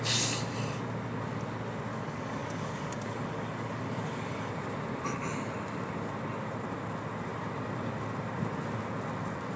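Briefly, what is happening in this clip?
Steady road and engine noise inside a car's cabin as it drives along a snow-covered highway, with a low hum underneath.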